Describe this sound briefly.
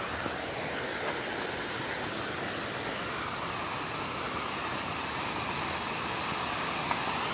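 Waterfall: water pouring over a small dam's spillway, a steady rushing that grows gradually louder throughout as it is approached.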